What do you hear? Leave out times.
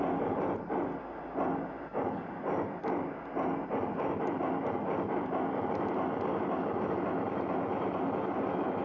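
Large-scale garden-railway train getting under way, heard from a camera car riding in it.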